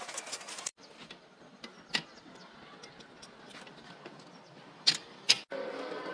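A few sharp metallic knocks from a steel air-conditioner wall bracket being handled and fitted, over low background noise, one about one and a half seconds in and two close together near the end. The sound breaks off abruptly twice at edit cuts.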